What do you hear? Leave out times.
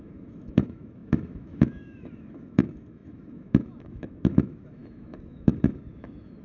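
Aerial firework shells bursting overhead.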